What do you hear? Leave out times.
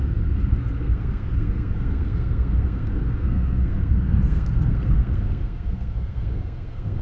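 Steady low rumble of the Sunrise Izumo sleeper train, a 285 series electric multiple unit, running along the line, heard from inside a private compartment. A faint steady hum sits over it, with a few light clicks.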